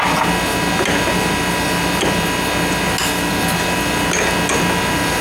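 Sharp metallic clicks and taps, about seven of them at uneven intervals, from a four-jaw lathe chuck being turned and its jaws adjusted by hand while the cast governor housing is trued against a dial indicator. A steady electrical hum runs underneath.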